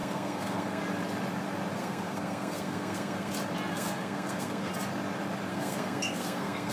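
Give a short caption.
Steady low hum of kitchen machinery, with a few faint short clicks and scrapes from a knife trimming a large pike conger fillet on a wooden cutting board.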